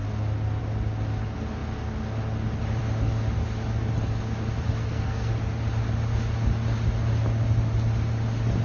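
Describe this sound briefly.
Towing motorboat's engine running steadily at speed, a constant low drone, with wind on the microphone and the churn of the boat's wake.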